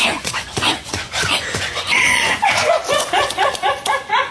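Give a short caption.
A dog whimpering and yipping.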